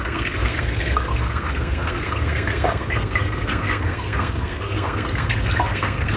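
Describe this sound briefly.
Aquarium water trickling and bubbling steadily, with a low rumble underneath.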